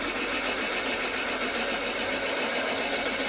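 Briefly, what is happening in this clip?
Drill press driving a 64 mm wood hole saw through a block of wood.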